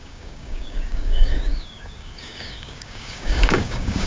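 Birds calling with short, curved whistled notes over a low rumbling outdoor background, with a single knock about three and a half seconds in.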